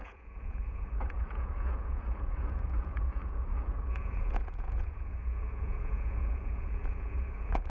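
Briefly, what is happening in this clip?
Mountain bike riding heard through an action camera: heavy wind rumble on the microphone and rolling tyre noise, with frequent sharp rattles and knocks from the bike over rough ground. The noise drops away briefly a few times.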